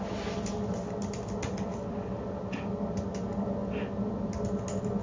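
Typing on a computer keyboard: irregular key clicks coming in short runs.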